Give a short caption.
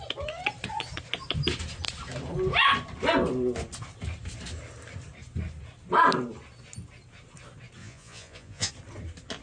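Golden retriever puppy giving short, high barks and yips in three brief clusters, among scattered clicks and clatter from the puppy moving about with its toys.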